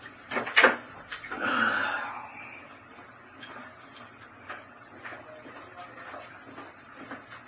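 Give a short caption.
A plastic water bottle being handled during a drink.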